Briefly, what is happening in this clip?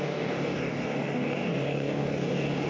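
Motorcycle engine running steadily while riding along, with wind and road noise; the engine note shifts a little a few times.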